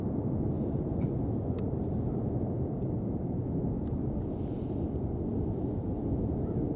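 Distant Airbus A310 jet airliner on approach, heard as a steady low rumble.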